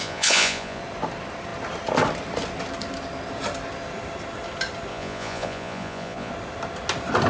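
Scattered clicks and light knocks from hands handling wires and tools on a metal workbench. The loudest comes about half a second in, another about two seconds in, and a small cluster near the end.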